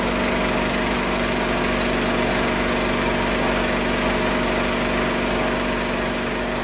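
A steady droning hum over a broad hiss, even in level throughout and beginning to fade near the end.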